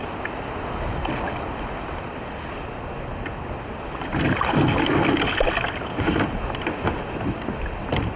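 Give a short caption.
Water splashing and hard knocks against a kayak hull as a large red drum is wrestled at the kayak's side and hauled aboard.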